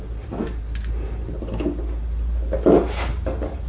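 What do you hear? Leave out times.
Hand handling and assembly sounds: plywood parts knocked and set down on a wooden workbench and small metal bolts clinking, heard as irregular sharp knocks and clicks, a few of them loud.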